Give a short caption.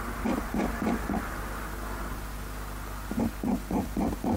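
Ink pen nib scratching across paper in short hatching strokes.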